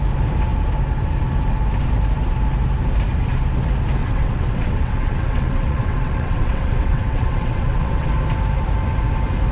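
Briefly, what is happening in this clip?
Short school bus cruising at highway speed, heard from inside the cabin: a steady low engine and road rumble with a thin whine that wavers slightly in pitch.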